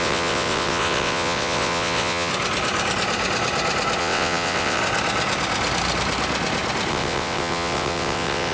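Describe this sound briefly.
Tractor engines running at a steady, loud level as the tractors go by in a parade.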